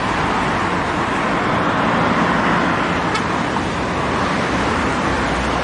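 Steady outdoor background noise: an even, continuous rush with a low rumble underneath and no distinct events.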